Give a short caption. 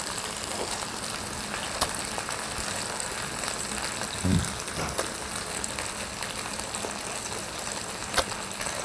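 Grilled pork ribs sizzling steadily on a hot iron serving plate that keeps the meat warm, a soft constant hiss, with a few brief soft knocks along the way.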